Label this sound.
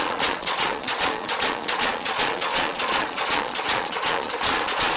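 power hammer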